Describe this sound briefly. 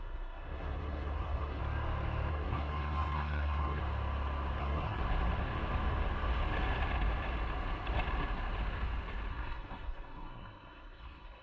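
Motorcycle engine pulling under load up a steep street.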